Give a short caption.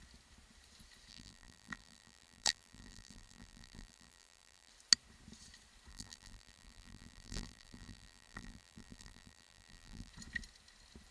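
Mountain bike rattling and clattering down a steep rocky trail, with a low rumble from the tyres on rough ground and scattered sharp knocks.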